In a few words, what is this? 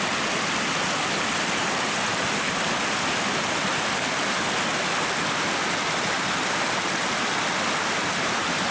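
stream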